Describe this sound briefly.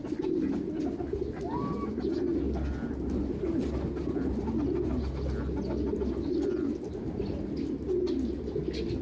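Domestic pigeons cooing steadily in low, pulsing phrases.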